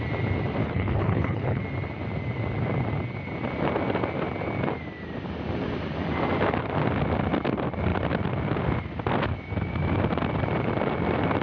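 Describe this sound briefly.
Wind buffeting the microphone on a moving motorbike, with the engine and tyre noise underneath.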